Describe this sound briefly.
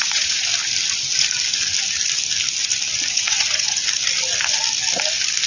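Large brushwood bonfire burning, with a steady hiss and many small crackles and pops from the burning twigs.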